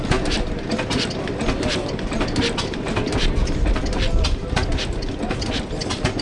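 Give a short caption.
Antique horizontal stationary engine with a large flywheel running, giving a continuous mechanical clatter of rapid sharp clicks over a low rumble.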